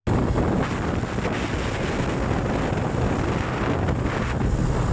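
Small off-road buggy's engine running as it drives, with wind buffeting the microphone over it.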